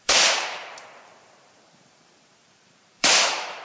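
Two gunshots about three seconds apart, each a sharp crack that trails off over about a second.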